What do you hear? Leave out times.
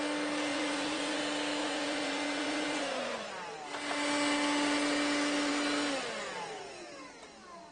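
Bosch BBH214 cordless stick vacuum's battery motor running as it cleans a rug.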